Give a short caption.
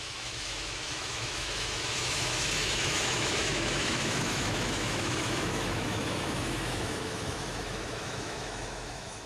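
SNCF diesel locomotive approaching and passing.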